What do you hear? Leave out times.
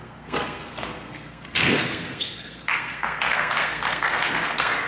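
Squash rally: the ball knocking off rackets, the front wall and the glass walls in sharp hits at uneven intervals.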